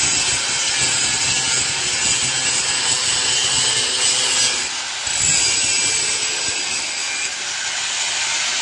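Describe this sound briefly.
Abrasive rasping and rubbing on a metal brake part clamped in a vise. It runs steadily with a few short breaks.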